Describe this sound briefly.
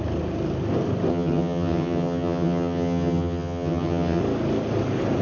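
Small river boat's motor running steadily.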